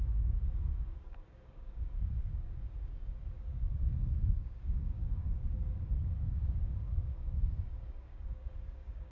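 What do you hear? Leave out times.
Wind buffeting the microphone outdoors.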